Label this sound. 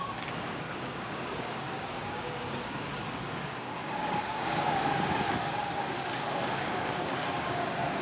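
bending machine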